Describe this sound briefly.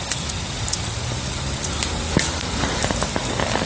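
Wood campfire crackling.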